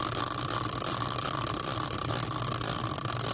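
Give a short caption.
Hand-spun prize wheel made from a caster wheel, its pointer ticking against the red dividers so fast that the clicks run together into a steady rattling whir.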